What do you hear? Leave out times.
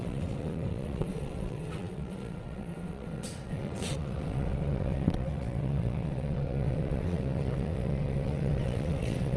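Cabin noise inside a MAN A22 diesel city bus on the move.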